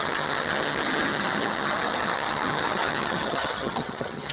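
Water rushing and splashing at a boat's stern, swelling about a second in and then fading away.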